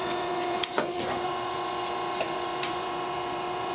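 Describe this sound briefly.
Hydraulic press brake (1986 Wysong Hydra-Mech, 20-ton) running with a steady humming pump while the ram is cycled.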